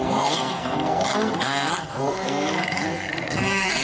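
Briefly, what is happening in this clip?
Several radio-controlled 4WD buggies racing on a dirt track, their motors repeatedly revving up and dropping back as they accelerate and brake around the course.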